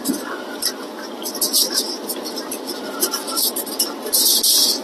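Small scattered clicks and scrapes of hands working food on a metal prep surface, then a brief crinkle of aluminium foil over four seconds in as a ground-beef patty is set down on it.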